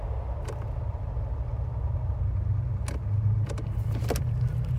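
Something under the dashboard of a 1983 Ferrari 308 QV clicking with the ignition on: a handful of sharp clicks at irregular intervals over a low steady hum. The cause is unknown; it appears in testing the car's electrics.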